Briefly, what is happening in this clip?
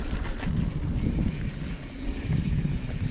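Wind buffeting a helmet camera's microphone over the rumble of a Trek Fuel EX 7 mountain bike's tyres rolling over trail, with scattered clicks and rattles from the bike.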